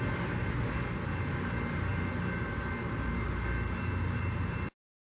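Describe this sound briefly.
Loram rail grinder train moving away down the track: a steady, heavy noise with a few thin high whines over it, slowly fading.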